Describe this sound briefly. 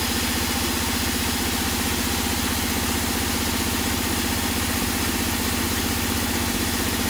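Large vertical band saw running steadily with a constant motor hum while teak timber is fed to the blade.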